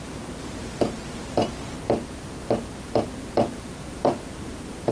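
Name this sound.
glue bottle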